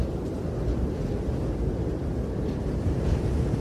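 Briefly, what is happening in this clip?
Strong wind blowing, a steady low rushing noise that swells and eases slightly with the gusts.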